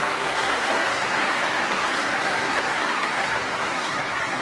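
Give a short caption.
Arena crowd applauding steadily.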